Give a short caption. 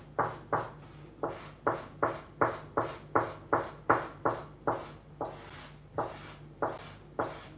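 Black marker scrubbed back and forth across paper to fill in a large solid black area.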